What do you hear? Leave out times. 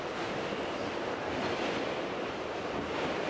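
New York City Subway R68 car running, heard from inside the car: a steady wash of rail and running noise.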